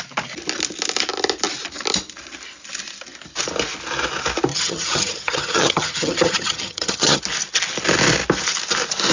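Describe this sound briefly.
Old covering material being ripped and peeled off a vintage wooden suitcase.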